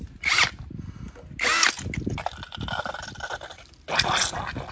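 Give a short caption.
Irregular metallic scraping and clicking as a hand turns and works the coupling on a small tractor's output shaft, where the oil seal has blown out.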